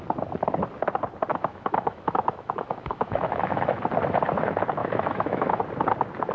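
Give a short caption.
A group of horses galloping hard, a dense continuous rattle of hoofbeats on a dirt road.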